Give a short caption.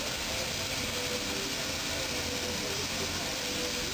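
Steam locomotive standing in steam: a steady hiss and rumble from the idling engine, with a faint hum underneath.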